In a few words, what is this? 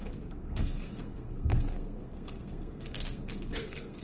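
card wrapper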